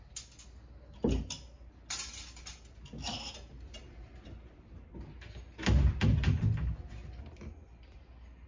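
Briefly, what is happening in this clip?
Household items being handled and set down: irregular knocks, clicks and rustles.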